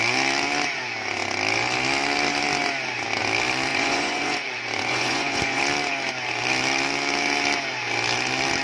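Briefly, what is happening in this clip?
Two-stroke petrol earth auger running hard as its spiral bit drills into the soil.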